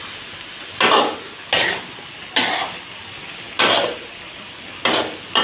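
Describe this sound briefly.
Metal spatula scraping and knocking against a steel wok during a stir-fry of snow peas and shrimp, over a steady low sizzle.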